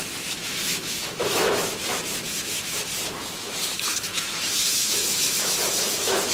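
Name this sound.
cloth rubbing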